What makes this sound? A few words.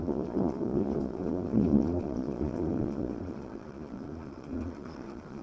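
thunderstorm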